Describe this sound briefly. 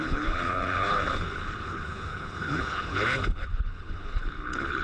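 KTM 250 SX two-stroke motocross bike engine at race pace, its pitch repeatedly rising and falling as the throttle is opened and shut through corners and gear changes.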